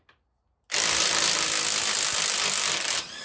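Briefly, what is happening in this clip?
Cordless impact wrench hammering on the 22 mm fork cap bolts of a 1996 Honda XR250R to break them loose.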